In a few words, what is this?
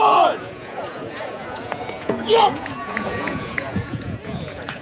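yell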